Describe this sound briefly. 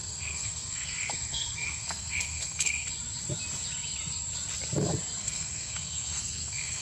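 Forest ambience: a steady high insect drone over a low hum, with scattered short bird chirps.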